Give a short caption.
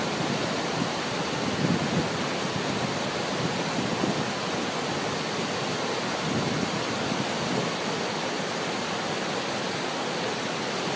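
A tall waterfall plunging onto rocks: a steady, loud rush of falling water.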